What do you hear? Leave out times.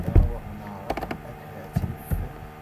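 Computer keyboard being typed on in irregular clicks and taps, over a steady low hum.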